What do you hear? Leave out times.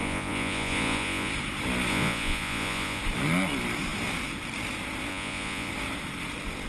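An off-road vehicle engine running and revving, its pitch rising and falling again and again as it works over the course.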